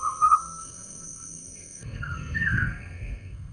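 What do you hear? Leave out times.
Birds chirping in short repeated calls.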